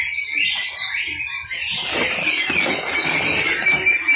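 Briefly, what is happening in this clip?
Many caged songbirds chirping and twittering at once.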